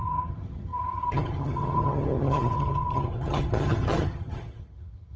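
Athens Metro Line 1 train's door-closing warning: three short beeps and a longer fourth at one steady pitch, then the sliding doors bang shut about four seconds in, over the train's low steady rumble.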